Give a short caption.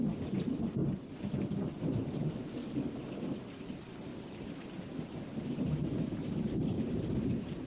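Thunder rumbling in several long rolls.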